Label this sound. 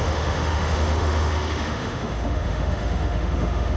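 bulldozer engine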